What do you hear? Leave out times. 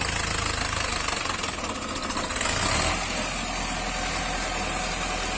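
Mahindra Arjun 605 4×4 tractor's diesel engine working under load as it hauls a loaded trailer over soft dirt. Its pitch shifts up and down, with several brief louder surges of revving.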